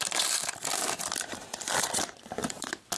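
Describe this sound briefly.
Foil trading-card pack wrappers being torn open and crinkled by hand, in bouts of crackling with short lulls between.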